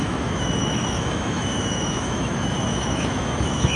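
Steady low outdoor rumble with faint high steady tones above it, and a single short knock a little before the end.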